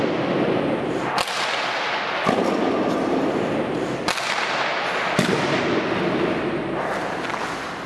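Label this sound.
hockey stick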